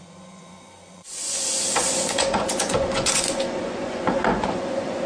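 A sudden burst of hiss about a second in, then a run of sharp metallic clicks and clinks as a hand wrench loosens the bolts clamping a freshly machined aluminum part to the CNC fixture plate and the part is worked free.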